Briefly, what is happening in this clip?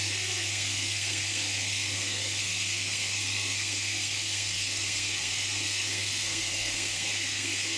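Front-loading washing machine.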